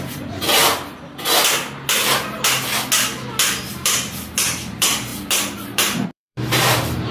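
Hand tool scraping and pushing through a heap of dry M-sand and cement, mixing it by hand. Repeated gritty strokes come about two a second, with a brief break near the end.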